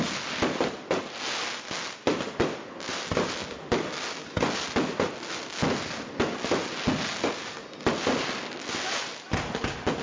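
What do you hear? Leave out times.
Aerial fireworks display firing a dense barrage.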